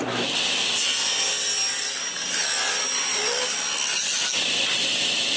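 Table saw switched on and cutting lengthwise along a short strip of wood fed against the fence. The motor and blade start suddenly and then run steadily through the cut.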